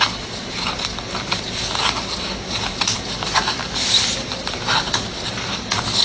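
Small scissors snipping and working at the string tied around a paper parcel: a handful of sharp, irregularly spaced clicks, with light rustling of the string and paper between them.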